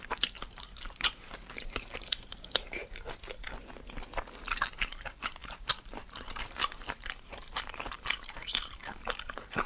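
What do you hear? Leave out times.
Close-miked eating sounds: cooked sea snails pulled apart by hand and chewed, a dense, irregular run of wet crunches, clicks and crackles.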